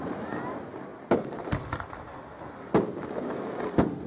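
Aerial fireworks exploding in the sky. There are four sharp bangs: one about a second in, a smaller one just after it, another near the middle and a last one near the end. A steady crackling, noisy bed runs between them.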